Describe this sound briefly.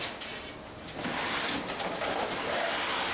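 Clear plastic cling film crinkling and rustling as it is stretched and pressed down over a bowl of bread dough.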